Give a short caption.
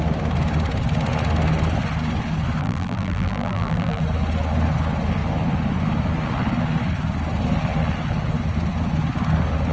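UH-60 Black Hawk helicopter running on the ground with its main rotor turning: a steady, loud turbine-and-rotor drone with a low throb.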